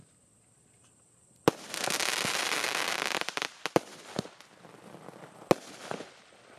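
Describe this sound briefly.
120-shot sky shot firework cake firing.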